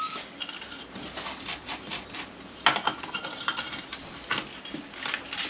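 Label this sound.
hammer and chisel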